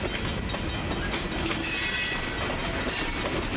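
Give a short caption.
Freight cars rolling past close by: steady rumble of steel wheels on rail, with clicks from the rail joints. High-pitched wheel squeal comes and goes as the cars take the curve.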